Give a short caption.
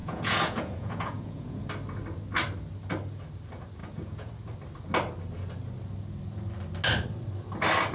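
Hand socket ratchet clicking in short runs as bolts are worked, with scattered sharp metal clicks and knocks from the tool and fittings.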